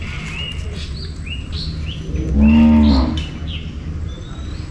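A cow moos once, a short call a little under a second long about two and a half seconds in. Birds chirp repeatedly in the background.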